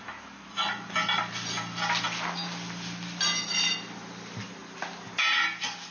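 Steel truck-wheel split lock ring and rim clanking as they are handled and pried with a steel tyre lever: about six sharp metal clanks, each ringing briefly, the loudest about five and a half seconds in, over a steady low hum.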